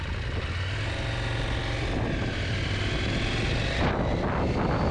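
Motorcycle engine running under way, a steady low hum that slowly grows louder.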